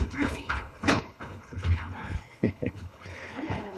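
Soft footsteps on carpeted stairs and floor, with scattered knocks and clicks.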